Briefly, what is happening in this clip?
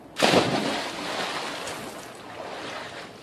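A person jumping feet-first into an above-ground swimming pool.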